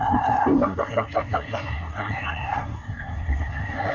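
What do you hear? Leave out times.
Chickens calling.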